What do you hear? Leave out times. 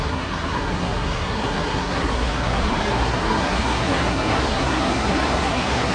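Steady rushing wind noise on the microphone of a moving bicycle-mounted camera.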